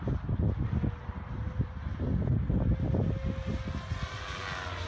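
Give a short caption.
SAB Goblin 700 electric RC helicopter with a Scorpion brushless motor flying overhead.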